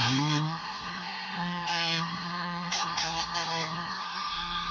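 Battery-powered pet nail grinder's small motor buzzing, its pitch wavering at first and then holding steady. Short scratchy bursts about two seconds in and again around three seconds in as the spinning sanding drum files the dog's claw.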